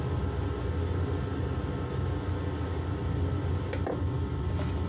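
Steady low hum and hiss of a videotape playing between recordings, with a couple of sharp clicks about four seconds in as the picture breaks up into static.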